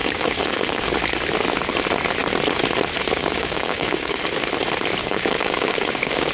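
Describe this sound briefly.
Steady rain with many distinct drop impacts.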